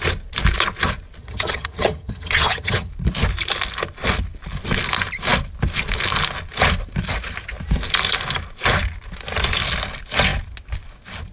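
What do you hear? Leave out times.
Crunchy slime being squeezed, stretched and kneaded by hands, giving a dense, irregular run of small clicks and pops.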